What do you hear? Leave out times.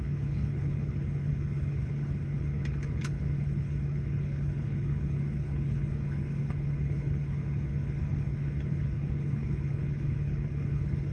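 Steady low drone inside an airliner cabin, with the jet engines idling and the air system running while the plane stands still on the taxiway.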